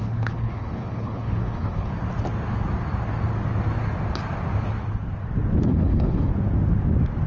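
Wind buffeting the microphone over a low steady hum. A few sharp clicks cut through it, the loudest about four seconds in, which fits a thrown baseball smacking into a glove. The low buffeting grows louder near the end.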